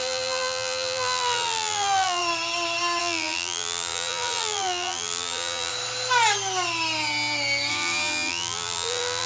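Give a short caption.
Dremel rotary tool running at high speed and cutting into an ATV tire's rubber and steel belts close to the rim. Its whine sags in pitch and recovers again and again as the tool bogs under load.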